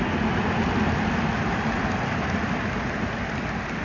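Large football stadium crowd cheering: tens of thousands of fans making one loud, continuous wash of voices.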